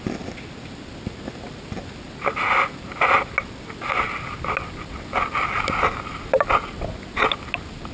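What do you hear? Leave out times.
Sound picked up through an underwater GoPro housing.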